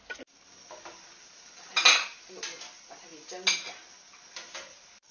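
Large, hard sea-snail shells knocking and clinking against a perforated stainless steel steamer tray as they are set down in the pot. There are about half a dozen separate knocks, the loudest about one and a half seconds in.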